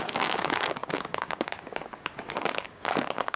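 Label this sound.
plastic bag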